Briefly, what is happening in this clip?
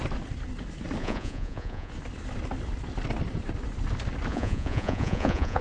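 YT Decoy carbon e-mountain bike ridden along a dirt forest trail: tyres rolling over the ground with frequent rattles and knocks from the bike. A heavy rumble of wind on the camera microphone runs underneath.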